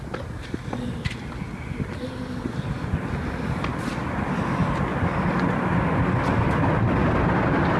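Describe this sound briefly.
Road traffic in a concrete road underpass.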